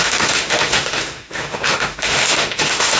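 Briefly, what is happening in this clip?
Plastic soft-bait packages crinkling and rustling as they are handled and sorted through, with irregular light clicks and crackles.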